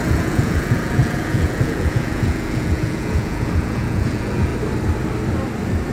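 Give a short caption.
Float vehicles' engines running, a steady low rumble with irregular low thuds through it.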